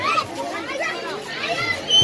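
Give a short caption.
Children shouting and chattering while they play on an inflatable bouncy castle.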